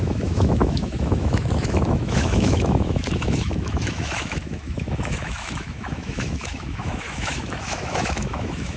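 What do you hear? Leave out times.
Wind buffeting the microphone in an irregular low rumble, over the hiss and wash of shallow seawater.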